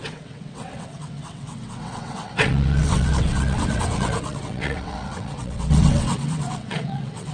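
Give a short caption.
Soft 4B graphite pencil hatching on drawing paper.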